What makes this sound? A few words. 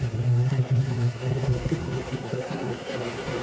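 honey extractor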